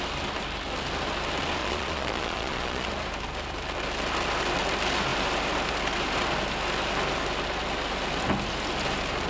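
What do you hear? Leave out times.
Heavy downpour drumming on a car's windshield and roof, heard from inside the cabin as a steady, dense hiss of rain.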